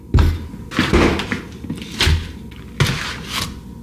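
A run of sharp knocks and thuds in a small room, about six in four seconds, each with a short low thump.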